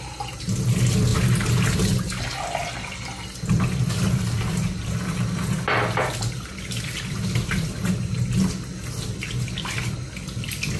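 Kitchen tap running into the sink while hair is washed under it, the water sound dipping and swelling. One sharp knock about halfway through.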